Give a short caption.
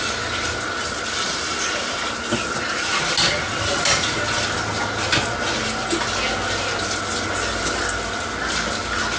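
Tomato and seafood sauce simmering hard in a pan on a high induction ring: a steady bubbling hiss.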